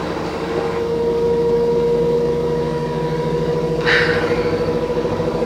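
LG F1058ND5 direct-drive washing machine running mid-cycle with a steady whining hum and a fast pulsing drone beneath it, a noise the owner suspects comes from the pump. A brief hissing rush sounds about two-thirds of the way through.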